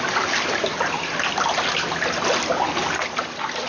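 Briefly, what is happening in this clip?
Feet wading through shallow floodwater, the water sloshing and splashing unevenly with each step.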